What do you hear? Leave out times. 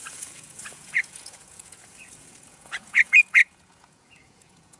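Red-whiskered bulbul giving short, harsh alarm calls while being handled.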